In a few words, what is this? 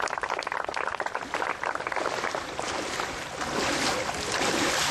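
applause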